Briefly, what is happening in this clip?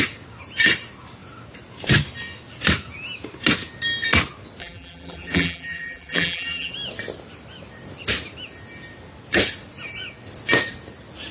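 Machete chopping into woody brush, one sharp strike after another.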